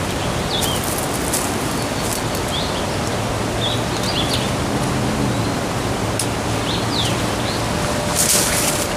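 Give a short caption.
Woodland ambience: a steady low hiss with scattered short bird chirps, and a few sharp clicks and rustles as a backpack and its pouch are handled.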